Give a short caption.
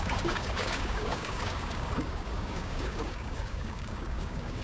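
Sea water washing and trickling against a rocky shoreline: a steady rushing with scattered small splashes and a heavy low rumble.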